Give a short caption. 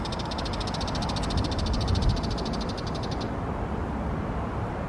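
Bull-headed shrike calling.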